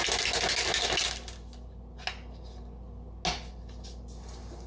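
Protein shaker bottle holding milk and protein powder shaken hard, a fast rattle for about a second and a half. Then two sharp clicks from the lid, the second louder.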